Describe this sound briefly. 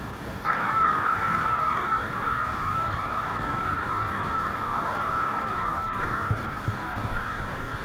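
Bicycle riding on a concrete path, heard from a camera mounted on the bike or rider.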